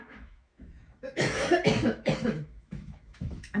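A woman coughing several times in quick succession, each cough a short, harsh burst, with a few fainter coughs or throat-clearings around them.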